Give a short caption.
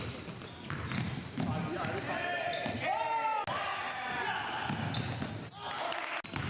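Live basketball game sound in an echoing gym: a ball dribbling and sneakers squeaking in short high chirps on the court.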